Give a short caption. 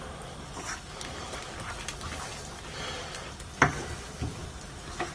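A spatula stirring a simmering curry in a pan.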